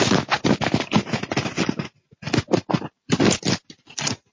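Rustling and scraping noises: a dense run of bursts for about two seconds, then a handful of shorter ones.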